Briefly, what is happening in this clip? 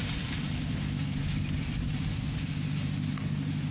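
Over-and-under shotguns firing in skeet: a short shouted call.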